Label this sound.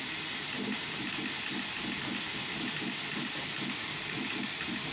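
3D printer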